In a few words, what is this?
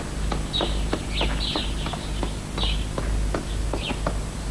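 horse hooves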